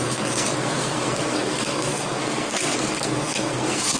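Black plastic sheet crinkling and rustling as a steel vessel presses a ball of rice-flour dough flat, with a few short crackles in the second half.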